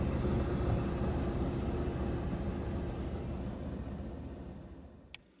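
A loud, steady rumbling roar of dense noise with a faint low hum. It fades out over the last second, and a single short click comes just before the end.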